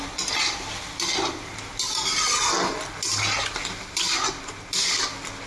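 A metal utensil stirring and scraping food in a kadai, clinking against the pan every second or so.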